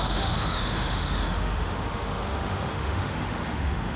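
Street traffic noise: a steady low rumble of passing vehicles, with a brief burst of hiss in the first second or so.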